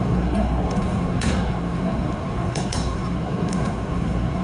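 Light plastic clicks and taps as a thin plastic strip is worked into the slots of laser-cut acrylic face-shield clips. There is one sharp click about a second in, then two close together about two and a half seconds in, with fainter ticks between.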